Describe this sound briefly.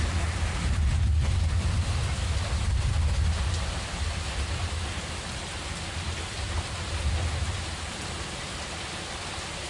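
Heavy rain pouring steadily in a thunderstorm.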